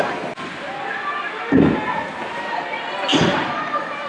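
Two dull thumps in an ice rink, the first about two seconds in and the louder, the second about a second and a half later, over faint background voices.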